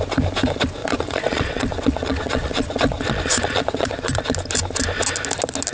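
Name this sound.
hatchet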